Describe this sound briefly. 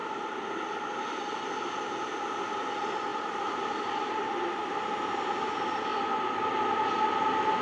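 An 81 class diesel-electric locomotive and three more diesels hauling a container freight train, growing louder as they approach, with a steady high whine over the engines' rumble.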